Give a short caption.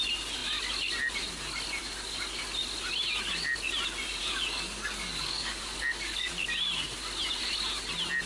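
A night chorus of insects, crickets among them, chirping and trilling in quick overlapping runs.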